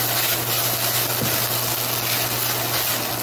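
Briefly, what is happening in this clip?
Kimchi and diced ham sizzling in a nonstick wok while being stir-fried with a wooden spatula, with scattered scrapes and taps of the spatula against the pan over a steady low hum.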